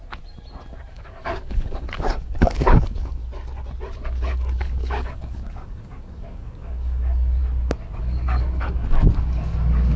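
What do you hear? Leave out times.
German shepherd panting while it runs about, with scattered sharp knocks.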